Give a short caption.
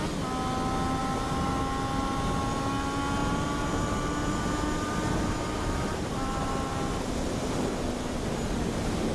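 Triumph Street Triple 675's inline three-cylinder engine pulling at road speed.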